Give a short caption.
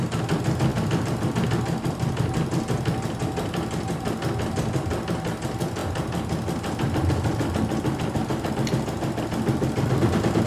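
CNY E900 computerized embroidery machine stitching a design.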